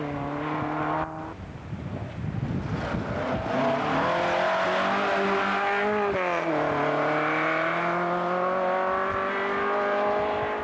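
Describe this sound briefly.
Rally car engine revving hard on a gravel forest stage.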